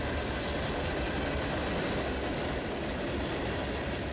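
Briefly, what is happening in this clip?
Freight cars (tank cars, covered hoppers and boxcars) rolling past on the track, a steady rumble of steel wheels on the rails.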